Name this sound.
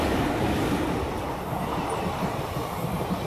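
train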